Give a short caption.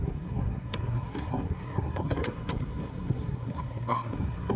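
JCB 3DX backhoe loader's diesel engine running steadily under load while the backhoe digs, with occasional knocks.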